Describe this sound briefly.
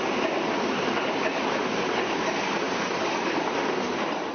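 Electric locomotive-hauled passenger train approaching and passing on a curve.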